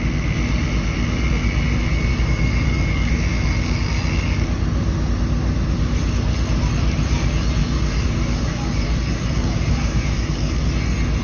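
Truck-mounted mobile crane's diesel engine running steadily.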